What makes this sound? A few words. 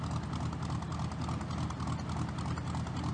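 aircraft engine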